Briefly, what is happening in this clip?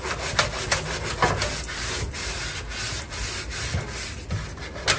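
Scrubbing pad rubbing back and forth against the metal interior of a toaster oven in rapid strokes.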